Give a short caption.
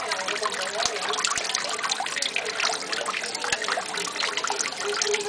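Water trickling and splashing steadily in a koi pond, a continuous crackling patter.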